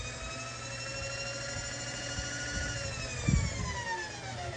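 Milling machine table feed motor whining at a steady pitch as the table travels, then winding down and falling in pitch over the last couple of seconds, with a low thump about three and a half seconds in.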